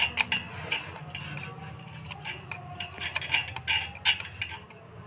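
Metal clicking and clinking of a hand tool on bolts as the two bolts of a ceiling fan's mounting clamp are tightened: a quick, uneven run of sharp clicks over a low steady hum.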